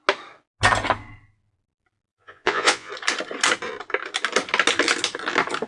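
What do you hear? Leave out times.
Hands handling a plastic action figure and its packaging.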